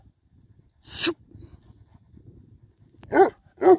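Albanian Molossus dog giving two barks about half a second apart near the end, after a brief rushing noise about a second in.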